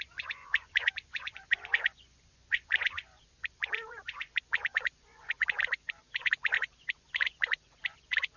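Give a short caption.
Quail calling: a busy run of quick, short chirping calls.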